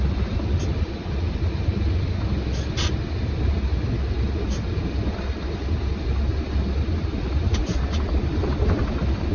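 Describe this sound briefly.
Truck engine and road noise inside the cab while driving, a steady low rumble, with a few sharp clicks or rattles scattered through.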